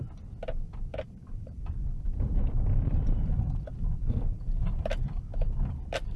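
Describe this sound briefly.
A vehicle driving slowly over a rough dirt road, heard from inside the cabin: a steady low rumble from the tyres and suspension, with frequent sharp clicks and rattles.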